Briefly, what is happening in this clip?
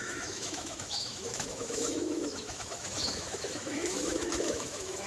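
A flock of domestic pigeons cooing, low rolling coos repeating and overlapping one another, with occasional wing flapping as birds move about.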